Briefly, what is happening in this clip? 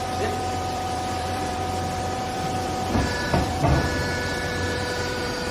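Small vertical hydraulic cloth baler running, its pump motor giving a steady hum.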